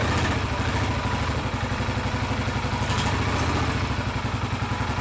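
Royal Enfield 500cc single-cylinder motorcycle engine idling loudly just after being started, with an even pulsing beat.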